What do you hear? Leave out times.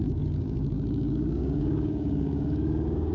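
Custom chopper motorcycle built on a Suzuki GSX750S, its inline-four engine running under way through a fishtail exhaust. The engine note rises and falls several times as the throttle changes.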